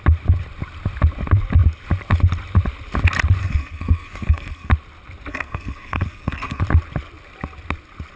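Whitewater rapid rushing around a swimmer at water level, with a run of loud, deep thumps and splashes as waves slap against the camera, several a second, easing off in the second half.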